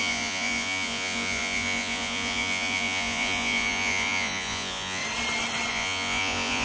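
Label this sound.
electric motor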